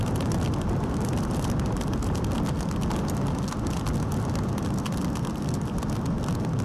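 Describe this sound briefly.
Tropical-storm surf and wind: a loud, constant rumbling roar of breaking waves, heaviest in the low end.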